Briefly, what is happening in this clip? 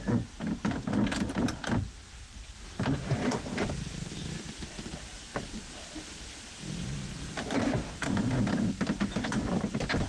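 Glove box door latch and lock of an Oldsmobile 442 being worked by hand: two spells of clicks, knocks and rattles, with keys jingling, as the newly fitted latch fails to catch with a click.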